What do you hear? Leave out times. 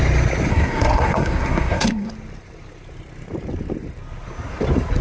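A car tyre rolling slowly over plastic items on asphalt, with the low rumble of the car and a few clicks.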